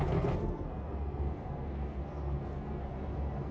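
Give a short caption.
Von Roll skyride gondola cabin, heard from inside, with a steady low rumble as it rides the cable.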